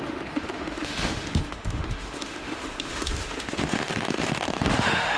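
Rain pattering, with many sharp crackly drop hits close to the microphone and a single louder knock about one and a half seconds in.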